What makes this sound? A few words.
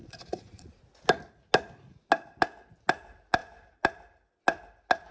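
hammer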